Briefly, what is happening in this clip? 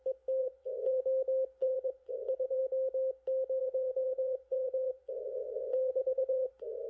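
Morse code (CW) from an Icom IC-746PRO HF transceiver: a single mid-pitched tone keyed on and off in dots and dashes at an even, conversational sending speed.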